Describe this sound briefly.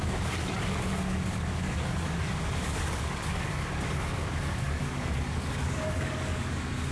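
Bus engine and road noise heard inside the passenger cabin: a steady low rumble.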